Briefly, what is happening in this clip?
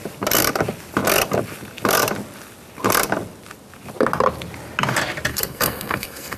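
Hand socket ratchet clicking in runs of quick strokes as screws are tightened down; a long run first, a pause with only small clicks.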